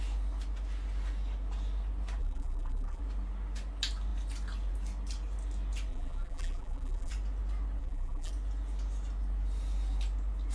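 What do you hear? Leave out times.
Close-up eating sounds: chewing and smacking of a mouthful of food, with scattered short clicks and crunches at irregular intervals, over a steady low hum.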